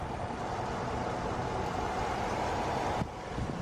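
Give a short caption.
A 5.7-litre Hemi V8 idling steadily under an open hood.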